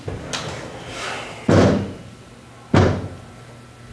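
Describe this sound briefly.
A series of heavy thumps and bangs at irregular intervals, each with a short ringing tail.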